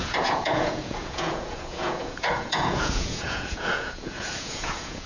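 A few sharp clinks and knocks, with scraping in between, from a hand tool worked against the sheet-metal seam of a welded-on fender skirt to free it from the body.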